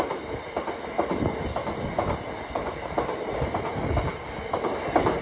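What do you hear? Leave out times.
Freight train passing close by.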